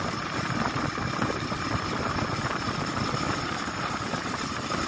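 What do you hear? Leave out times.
Motorcycle engine running under way.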